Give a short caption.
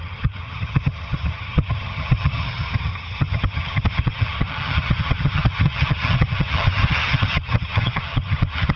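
Wind buffeting the microphone of a head-mounted camera on a fast ski run, with skis hissing and scraping over groomed snow.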